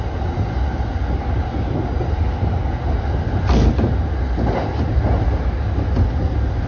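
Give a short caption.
JR East E233-series electric train running at speed, heard from the driver's cab: a steady rumble of wheels on rail, with a few sharp wheel clacks over the rails.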